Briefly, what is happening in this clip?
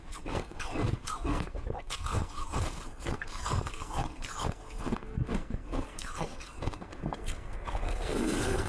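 Coloured ice being bitten and chewed: a dense, continuous run of sharp cracks and crunches as the frozen pieces break between the teeth.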